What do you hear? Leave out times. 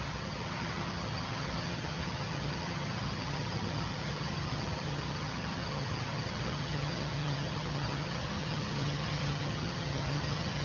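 Steady low mechanical hum over a wash of outdoor traffic noise.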